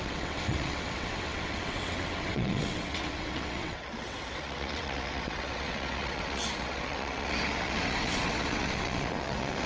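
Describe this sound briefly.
A 2010 Iveco ACCO side-loader garbage truck's diesel engine runs steadily, its note stepping up and down as the MacDonald Johnston automated arm lifts and empties wheelie bins and sets them back.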